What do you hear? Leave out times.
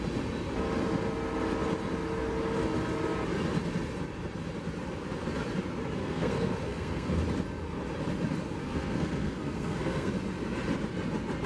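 Diesel locomotive air horn on a BNSF GE ES44C4 sounding the grade-crossing signal: two long blasts, a short one.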